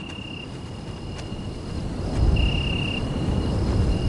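Night crickets chirping in a steady high trill, which grows louder for a moment at the start and again about two and a half seconds in. A low rumble swells beneath it from about two seconds in.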